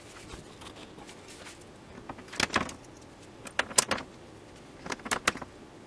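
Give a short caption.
Thin plastic reflector sheet of an LED TV backlight crackling and clicking as it is handled and pressed down around the LED lenses. There are short, sharp clicks in small irregular clusters.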